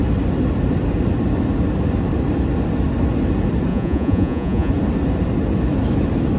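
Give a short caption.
Steady cabin noise of a JetBlue airliner descending on approach, heard from inside: the engines and rushing air make a constant low rumble with faint steady engine tones above it.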